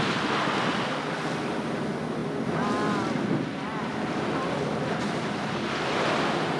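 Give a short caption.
Seawater rushing and splashing along the hull of a sailboat under way, swelling and easing as the waves pass, with wind buffeting the microphone.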